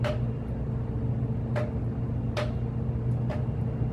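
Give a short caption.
Steady low drone of a ship's onboard machinery, with four short, sharp knocks over it as fish are handled on the steel deck.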